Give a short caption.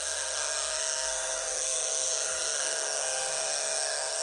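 Electric dog-grooming clipper running with a steady hum as it trims the fur between a dog's paw pads.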